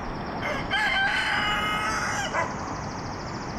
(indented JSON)
{
  "title": "Mountain blvd. Oakland",
  "date": "2010-03-16 04:24:00",
  "description": "Bear, Joey and Little Girl barking for who-knows-what reason. of course rooster Barney needs to be a part of it too",
  "latitude": "37.79",
  "longitude": "-122.18",
  "altitude": "99",
  "timezone": "US/Pacific"
}